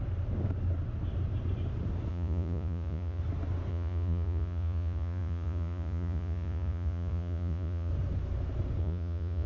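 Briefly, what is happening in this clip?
Steady low rumble of wind on the microphone from riding along a city street, with motor traffic running alongside.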